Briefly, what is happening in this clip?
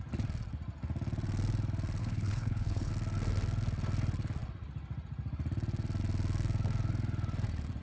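Motorcycle engine running under way, with a hiss of wind noise on top.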